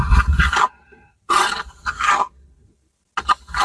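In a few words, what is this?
plastering trowel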